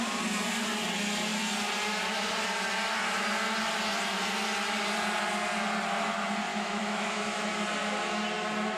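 A pack of 50 cc two-stroke racing mopeds buzzing at high revs through the corners, several engines' pitches overlapping and wavering.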